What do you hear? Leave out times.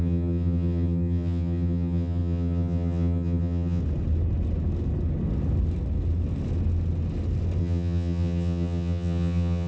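Steady low rumble and hum of an Airbus A320-family airliner's jet engines at taxi power, heard inside the passenger cabin as the plane taxis.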